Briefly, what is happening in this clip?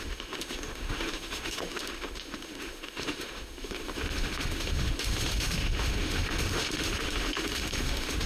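Mountain bike riding fast down a rocky, gravelly trail: wind rumbling on the camera microphone, tyres crunching over loose stones, and the bike rattling and clacking over bumps.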